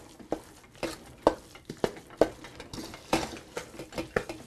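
Metal spoon stirring and scraping a thick ground-vegetable mash in a stainless steel mixing bowl, with irregular clinks and scrapes against the bowl's side.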